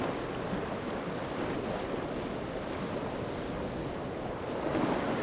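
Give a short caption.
Rough surf at an ocean inlet.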